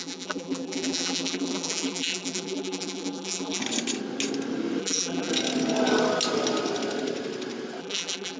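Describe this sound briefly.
Steel bolts, nuts and washers clinking and knocking against a steel truck frame and a new bushing mount as the hardware is fitted by hand.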